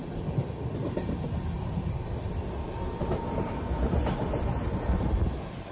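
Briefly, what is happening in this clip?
Indian Railways passenger train running at speed, heard from beside the coach: a steady rumble of wheels on the track and rushing air. Sharp clicks come now and then as the wheels cross rail joints.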